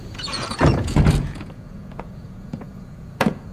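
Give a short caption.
Wooden knocks as a wooden food box is handled.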